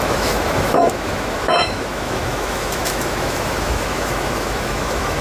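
Two short strokes of a wooden hand plane on the edge of a hull plank, one about a second in and one just under a second later, the second with a slight ring, over a steady background hiss.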